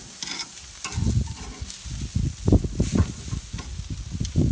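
Pork ribs sizzling on a charcoal grill as they are turned over with metal tongs, with a sharp click of the tongs at the start. From about a second in, low, irregular rumbles are louder than the sizzle.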